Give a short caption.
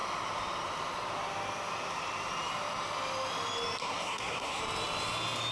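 Kawasaki T-4 jet trainer's twin turbofan engines running on the ramp.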